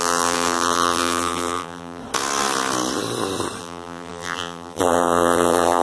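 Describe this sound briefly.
A tuba player's lips buzzing into a mouthpiece in a warm-up exercise: about six separate buzzes, each sliding down from a high, tight pitch to a low, loose one.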